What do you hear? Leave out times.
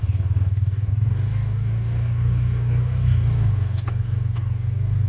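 Utility vehicle engine running as it drives across rough pasture, a loud steady drone with rattle and wind.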